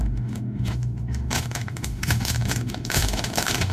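Crinkling and rustling of a trading-card booster pack and its cards being handled, a few light clicks at first, then busier and louder about halfway through.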